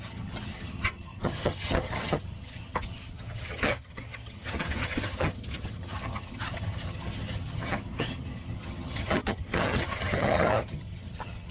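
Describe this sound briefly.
Broken corrugated cement roofing sheets being grabbed and shifted on a bed of dry leaves: repeated knocks and scrapes with rustling leaves, over a steady low rumble.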